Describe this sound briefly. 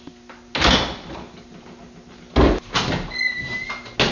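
A run of separate knocks and thuds.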